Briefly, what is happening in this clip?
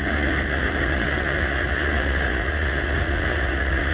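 Steady loud hiss over a low rumble, with no distinct events: the background noise of a very quiet recording that has been heavily amplified.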